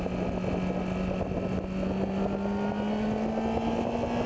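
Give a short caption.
Honda CBR sportbike's inline-four engine cruising at a steady highway speed, heard from the rider's seat with wind rushing over the microphone.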